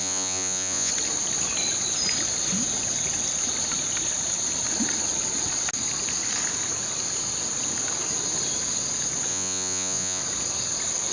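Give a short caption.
Steady high-pitched chorus of forest insects with a faint trickle of stream water beneath. A few small clicks and knocks are scattered through it.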